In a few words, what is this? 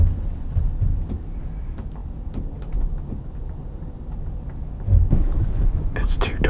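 whisper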